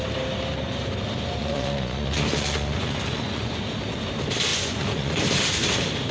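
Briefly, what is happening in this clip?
Bus engine running and road noise heard from inside the cabin while the bus drives along.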